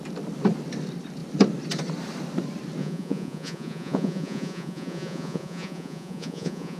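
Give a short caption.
Steady wind noise on the microphone, with scattered small clicks and knocks throughout.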